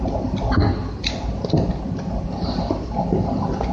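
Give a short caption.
Pages of a thick softcover manual being flipped one after another: irregular paper flaps and sharp page snaps.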